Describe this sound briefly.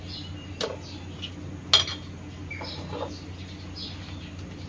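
A metal spoon clinking and scraping against a stainless-steel pot while curry pork paste is scooped into banana-leaf cups: a few sharp clicks.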